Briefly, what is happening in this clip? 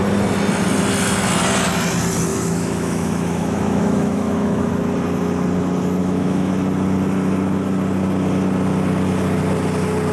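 Heavy diesel truck-and-trailer units climbing a steep grade, their engines giving a loud, steady drone whose pitch shifts a few times.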